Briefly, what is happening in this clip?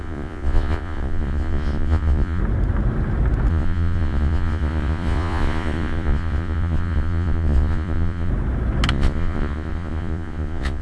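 Steady rolling noise inside a Quest velomobile's enclosed shell, riding on a wet road in the rain, with a deep rumble.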